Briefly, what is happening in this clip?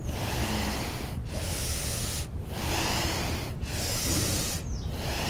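A woman's audible breathing through the nose and mouth.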